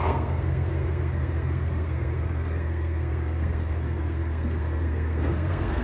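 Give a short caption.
Engine of a 2016 Autocar front-loader garbage truck running steadily.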